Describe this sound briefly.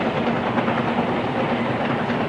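Narrow-gauge steam train running along the line.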